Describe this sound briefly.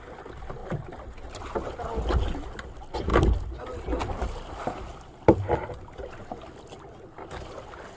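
Choppy sea water splashing against a small outrigger fishing boat, with wind on the microphone.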